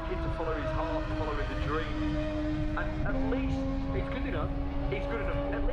Silverstone Circuit, Towcester, UK - british motorcycle grand prix 2022 ... moto two ...
british motorcycle grand prix 2022 ... moto two free practice two ... zoom h4n pro integral mics ... on mini tripod ...